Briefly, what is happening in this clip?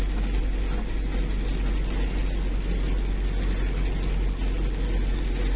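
Car cabin noise while driving: a steady low rumble of engine and tyres on the road.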